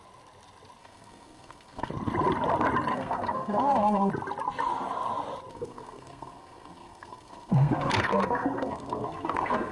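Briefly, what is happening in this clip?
Scuba diver breathing through a regulator underwater.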